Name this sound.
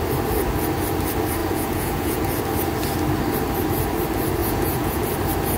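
colored pencil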